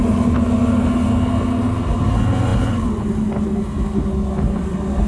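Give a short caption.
A 60-horsepower outboard motor running at speed under load, pushing the boat along, with water rushing in the wake. The engine note is steady.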